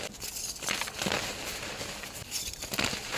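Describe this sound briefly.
Reformed gym chalk crunching and crumbling as bare hands squeeze and break the soft blocks in loose chalk powder.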